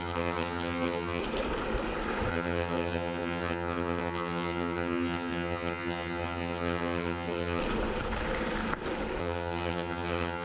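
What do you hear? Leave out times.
Steady wind rush and riding noise on a helmet-mounted action camera's microphone while riding a dirt trail.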